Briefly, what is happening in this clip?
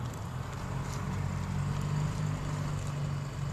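A vehicle engine running steadily at low speed.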